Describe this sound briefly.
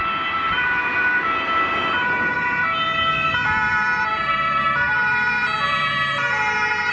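Several fire-engine two-tone sirens sounding at once, each alternating between two notes and out of step with the others, with vehicle engine rumble underneath.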